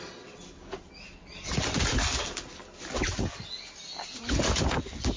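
African grey parrot, held in someone's hands, beating its wings in two loud flurries of rapid wingbeats, about two seconds in and again near the end, as it struggles against being held.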